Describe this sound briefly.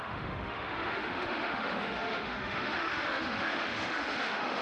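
McDonnell Douglas F/A-18C Hornet jets of the Blue Angels flying past: a loud, steady jet-engine noise.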